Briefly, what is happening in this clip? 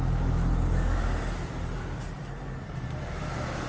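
Motor vehicle engines running close by, a steady low hum that swells and eases.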